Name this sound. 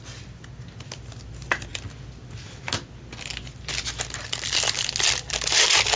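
card pack wrapper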